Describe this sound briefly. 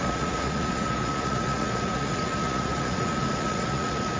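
Room tone: a steady hiss with a constant high-pitched whine, and no other event.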